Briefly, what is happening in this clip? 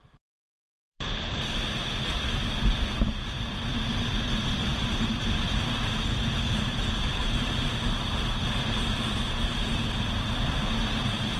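Motorcycle riding at road speed, its engine running under loud, steady wind rush on the microphone.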